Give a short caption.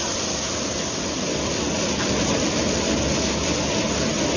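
Steady rush and splash of a fountain: a water jet spouting from a bronze crocodile into the stone basin, with a low rumble underneath.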